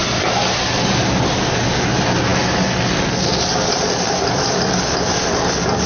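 White wine poured into a hot pan of oil and garlic, sizzling and flaring up as it flambés: a loud, steady hiss.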